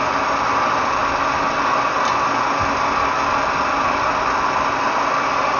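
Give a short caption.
Mazak CNC lathe running with a steady mechanical hum.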